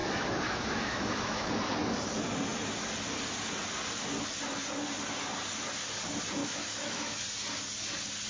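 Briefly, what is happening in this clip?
Pressure washer jet blasting water onto a greasy gearbox casing: a loud, steady hiss of spray with a steady low hum underneath.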